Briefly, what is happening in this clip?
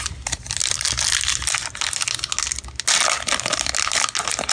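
Foil wrapper of a Panini Absolute Football trading-card pack crinkling and tearing as it is ripped open by hand.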